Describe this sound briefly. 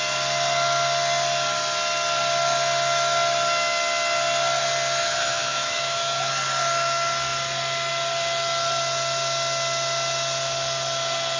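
A robot-held random orbital sander running steadily as it sands a flat slab door panel: a continuous hiss over a steady whine of several pitches, swelling slightly as the sander moves across the panel.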